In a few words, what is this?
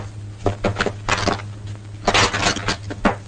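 rifles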